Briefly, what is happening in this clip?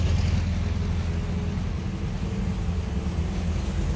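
Engine running at idle close by, a steady low rumble, with other cars driving past.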